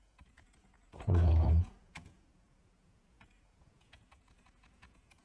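Computer keyboard typing: scattered light key clicks, coming faster in the second half. A brief voice sound about one and a half seconds in is the loudest thing.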